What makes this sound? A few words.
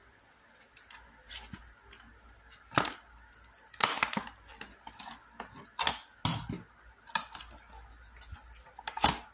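plastic packaging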